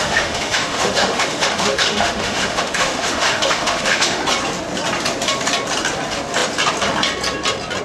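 Costumes hung with recycled cans, bottles and plastic bags being shaken, a dense clatter of small clinks and rustles that starts abruptly and goes on for about eight seconds.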